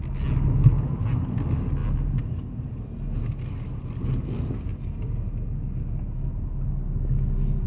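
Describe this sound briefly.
Car cabin noise while driving: a steady low engine and road rumble, with scattered sharp rattles and clicks.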